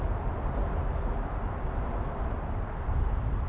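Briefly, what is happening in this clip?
Wind buffeting the microphone and road noise from a moving bicycle: a steady low rumble.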